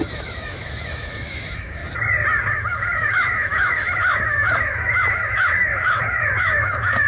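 Crow caws, faint at first, then a dense, loud run of many overlapping caws from about two seconds in that stops abruptly.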